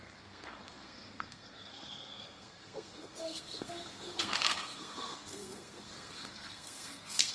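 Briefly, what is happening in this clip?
Fingers parting and rubbing strands of hair right at the microphone during nitpicking: a soft rustling.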